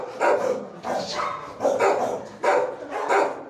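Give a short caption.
Dog barking in a shelter kennel.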